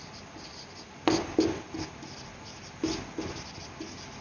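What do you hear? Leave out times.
Marker pen writing on a whiteboard.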